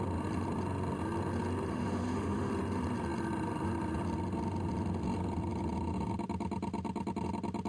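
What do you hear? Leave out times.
Small combustion engine of a radio-controlled model boat running steadily at an even pitch, heard close up from on board.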